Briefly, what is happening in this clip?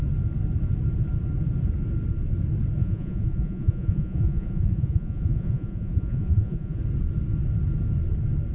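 Cabin noise inside a Boeing 777-200 airliner on final approach: a steady, loud low rumble of engines and airflow, with a thin steady tone above it.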